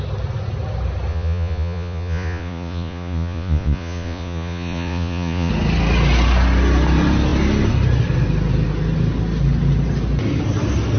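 Street traffic noise, with a vehicle passing close and getting loudest about five and a half to six and a half seconds in.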